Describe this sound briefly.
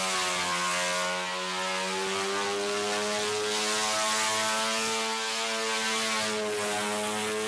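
Naturally aspirated Mazda 13B rotary engine in a Suzuki Carry kei truck, revving hard while the truck drifts.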